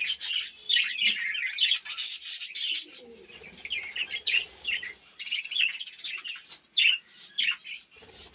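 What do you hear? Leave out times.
Budgerigars chattering and warbling.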